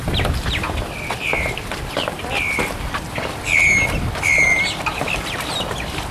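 A bird calling repeatedly: a series of short calls, each dipping slightly in pitch, the loudest two about three and a half and four and a half seconds in.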